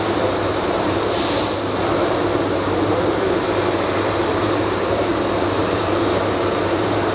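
Wieland FS-216 industrial wet/dry vacuum running, its hose sucking metal chips and coolant off a machine table: a steady rush of air over a low hum, with a brief higher hiss about one and a half seconds in.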